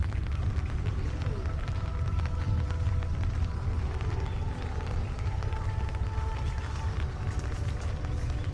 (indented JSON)
{
  "title": "pond, Kodai-ji zen garden, Kyoto - golden umbrella, borrowed, and left for another to borrow",
  "date": "2014-11-09 12:55:00",
  "description": "garden sonority, light rain",
  "latitude": "35.00",
  "longitude": "135.78",
  "altitude": "75",
  "timezone": "Asia/Tokyo"
}